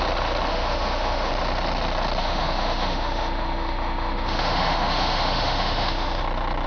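2006 Caterpillar C15 inline-six diesel engine idling steadily.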